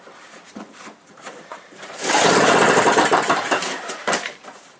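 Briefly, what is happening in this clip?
Two-stroke engine of a single-stage snowblower being pull-started.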